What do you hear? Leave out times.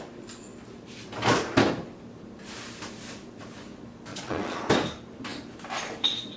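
Refrigerator door being opened and things moved about inside it: a few separate knocks and rattles.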